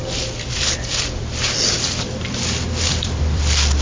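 Hands rubbing shampoo lather into a wet husky's thick coat: soft, irregular wet rubbing and squishing strokes over a low steady hum.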